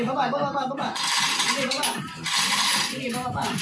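Manual chain hoist being worked with a heavy engine hanging from it: the hand chain rattles and clinks through the hoist in runs of about a second each, with a ratcheting click, pausing briefly between pulls.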